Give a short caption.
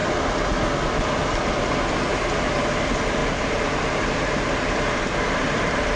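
Two bathroom fan heaters running together with a steady whirring hum, layered with rain, as one unbroken wash of noise.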